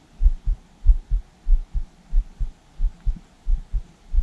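A steady heartbeat-like lub-dub: low, muffled double thumps, about one and a half pairs a second, the first of each pair the stronger. The pattern fits the wearer's own heartbeat carried through a chest-mounted camera.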